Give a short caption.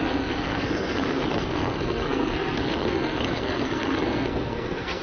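Team Associated Reflex DB10 buggy's Reedy 3300kV brushless motor whining steadily as it drives across beach sand on paddle tires, heard from a camera riding on the car, with the tires churning the sand.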